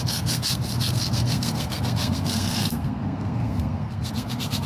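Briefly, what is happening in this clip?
Rapid scraping strokes against the bark of a pine trunk, scraping loose pine sap.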